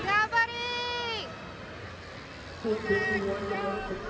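A spectator's high-pitched shout that rises and is held for about a second, then another voice calling out near the end, over background crowd chatter at a BMX race.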